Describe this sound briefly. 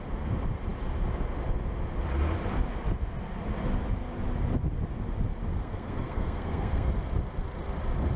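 Wind buffeting an exposed microphone on a moving dump truck, over the steady low drone of the truck's engine and tyres on the road.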